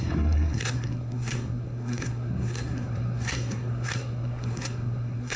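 Plastic 3x3 speedcube's layers clicking as they are turned through the H-perm slice moves (M2 U' M2 U2 M2 U' M2): a crisp click about every two-thirds of a second. A low bump just under a second in, over a steady low hum.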